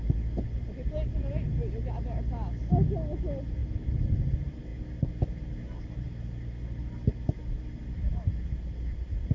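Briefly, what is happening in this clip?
Football being kicked and caught during goalkeeper drills: scattered single thuds of the ball being struck.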